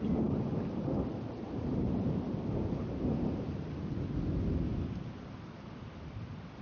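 Thunder rumbling: it breaks sharply about half a second in and rolls on in waves for several seconds before easing off, over steady rain.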